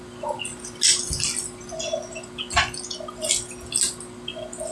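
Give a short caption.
Wooden spoon scraping and knocking against the inside of a clay pot as rice is dug out: a series of faint short scrapes and clicks.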